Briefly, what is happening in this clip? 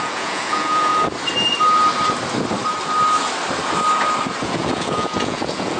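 Caterpillar demolition excavator working a brick wall: the engine runs under load, with crunches and crashes of breaking masonry and debris.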